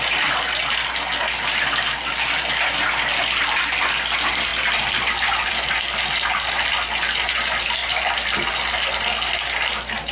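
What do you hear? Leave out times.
Bathtub faucet running steadily, water splashing into a shallow tub and flowing toward the open drain.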